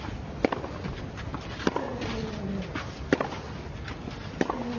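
Tennis rally: a ball struck back and forth by rackets four times, about once every second and a quarter, over steady stadium ambience, with a few faint falling tones between the shots.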